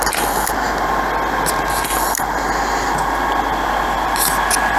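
Steady low outdoor noise with a few sharp clicks from the handheld camera being handled, the loudest about two and a half seconds in.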